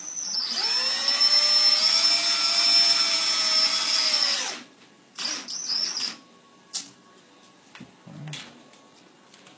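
Cordless drill motor spinning up and running for about four seconds, twisting strands of copper wire together clockwise, then winding down. Two short bursts of the drill follow.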